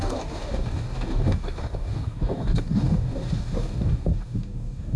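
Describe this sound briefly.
Wind buffeting the microphone of a fishing kayak at sea, with water slapping the hull and scattered knocks and clicks of fishing gear.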